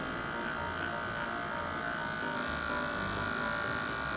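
Electric pet hair clipper running steadily as it trims the fur between a cat's paw pads, a steady buzz with a high whine that grows a little stronger about halfway through.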